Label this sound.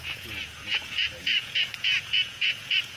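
frog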